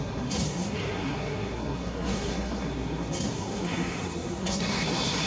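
Running noise of a Long Island Rail Road M7 electric railcar heard inside its restroom: a steady low hum and rumble, with a few brief hisses and a longer hiss with a faint whine starting near the end.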